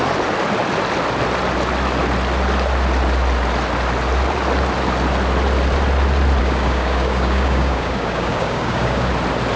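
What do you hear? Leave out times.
Fast river water rushing and churning around an Isuzu four-wheel drive as it wades slowly through a deep crossing, its engine running low under the water noise.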